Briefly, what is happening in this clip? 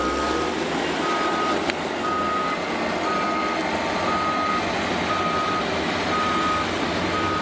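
Cat 160M motor grader's diesel engine running as it works gravel.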